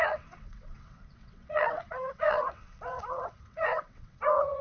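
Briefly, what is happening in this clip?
Pack of rabbit-hunting dogs baying on the chase while running a rabbit's track. There is a steady run of short barks.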